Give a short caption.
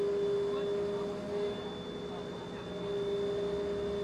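Fire engine's aerial ladder under hydraulic power, a steady mechanical whine over an engine hum.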